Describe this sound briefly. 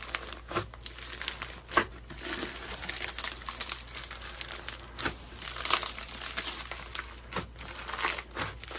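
A hand pressing, rubbing and squeezing a bed of small foam beads, giving a crinkling, crackling rustle made of many short strokes.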